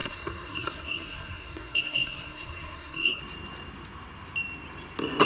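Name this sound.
electric motor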